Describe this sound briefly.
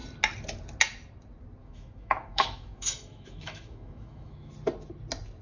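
Glass bowl and stainless steel mixer-grinder jar clinking and knocking on a countertop as raw chicken pieces are tipped into the jar, with a few more knocks as the bowl is set down and the lid is fitted.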